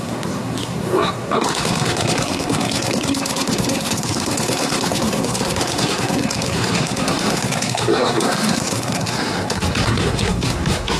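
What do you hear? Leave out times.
Sponge dabbing blue paint onto canvas: a quick run of soft pats and taps, with a few short pauses.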